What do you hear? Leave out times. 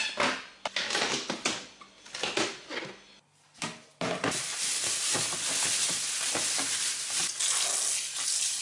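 Kitchen tap running into a stainless steel sink as produce is rinsed by hand.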